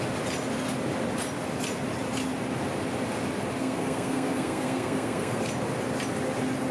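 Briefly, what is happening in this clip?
Passenger coaches of a departing metre-gauge sleeper train rolling slowly past, their wheels clicking irregularly over the rail joints, over a steady hum.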